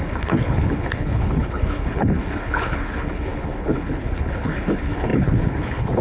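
Choppy sea water slapping and splashing irregularly against the hull of a plastic sit-on-top kayak, over a steady low rumble.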